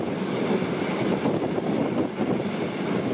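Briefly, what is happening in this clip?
A narrow-gauge train running along the line, heard from a carriage window: a steady rumble of the coaches on the track, with gusts of wind noise on the microphone early on.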